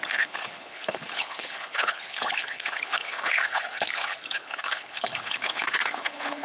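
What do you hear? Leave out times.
Hands scrubbing quinces in a steel basin of water: irregular splashing and sloshing, with drips and trickles as the fruit is lifted and rubbed.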